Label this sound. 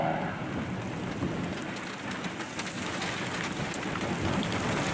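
rain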